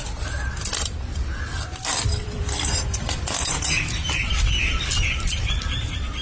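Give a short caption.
Large kitchen knife cutting through a grass carp's fins and into its head: a series of short, sharp cuts and scrapes at irregular intervals.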